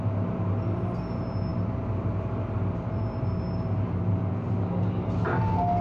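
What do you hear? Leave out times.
Inside an MTR M-Train car: the electric train's steady running hum as it slows to a stop at a platform.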